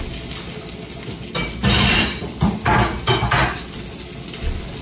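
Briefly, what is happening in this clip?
Kitchen work sounds.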